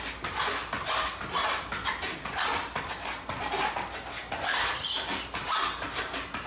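Quick rhythmic hard breathing and shoes scuffing on an exercise mat from a man doing fast mountain climbers, about two strokes a second.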